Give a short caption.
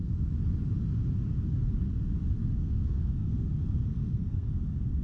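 Wind buffeting the microphone: a loud, steady, low rumble.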